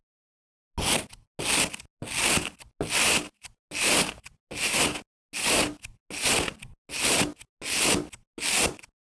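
Knife blade slicing through packed, moulded sand: a regular series of short crunches, roughly one every two-thirds of a second, each stroke crumbling the sand as the blade passes through.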